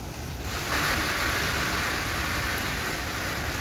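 Garden hose spraying water onto grass: a steady hiss of spray that starts about a second in.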